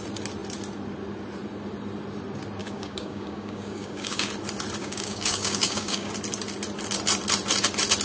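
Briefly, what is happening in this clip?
Crinkling and rustling of foil instant-coffee sachets (Nescafé Classic) being shaken and tapped out over glass cups, in two crackly bouts.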